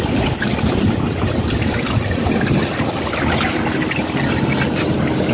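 Water rushing and splashing along the hull and in the wake of a small sailboat underway.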